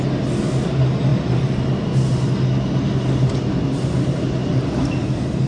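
New York City subway train heard from inside the car: a steady low hum over an even rumble.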